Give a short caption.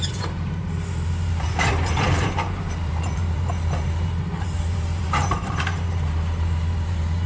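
Excavator's diesel engine running steadily while its bucket breaks into a masonry wall.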